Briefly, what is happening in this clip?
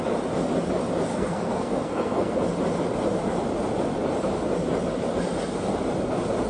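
JR Freight container trains of Koki flatcars rolling past, a steady rush of wheels on rail with a clickety-clack over the joints.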